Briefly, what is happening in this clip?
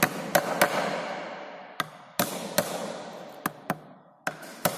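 Hammer driving small nails into the edge of a plywood box.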